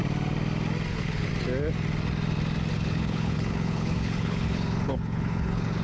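Ducati Panigale V4 S's V4 engine running at low revs in second gear, a steady low note with little change in pitch, under a steady rush of wind noise.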